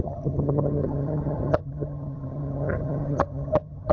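Underwater sound: a low, steady rumble of moving water, broken by a few sharp clicks, one about a third of the way in and three close together near the end.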